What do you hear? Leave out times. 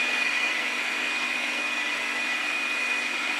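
Electric food chopper (Anex) running, grinding cooked lentils and chicken korma into a thick haleem paste so the meat breaks into fibres.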